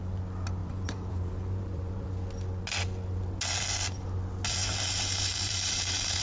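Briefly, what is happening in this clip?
Stick (arc) welding.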